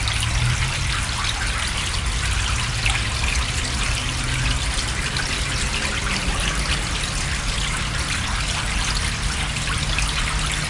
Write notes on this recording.
Recorded with a pair of DPA 4060s and a Marantz PMD661